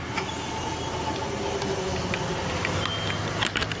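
A car driving up to and across a railroad grade crossing: a steady road-and-rail rumble, with a few sharp clacks near the end as its tyres go over the rails.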